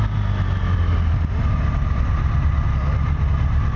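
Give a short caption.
BMW F800GT's parallel-twin engine running steadily while riding, heard from the bike with a heavy rush of wind noise.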